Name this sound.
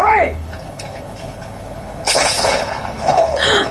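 pistol shots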